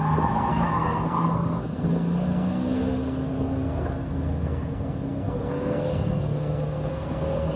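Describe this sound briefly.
Twin-turbo LSX V8 of a Chevelle running on track at moderate revs, its pitch dropping and climbing again with gear changes and throttle.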